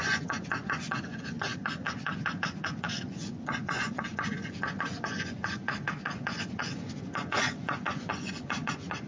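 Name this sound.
clicking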